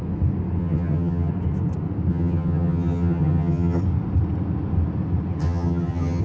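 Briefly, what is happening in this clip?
Steady low rumble of road and engine noise heard inside a car's cabin at highway speed.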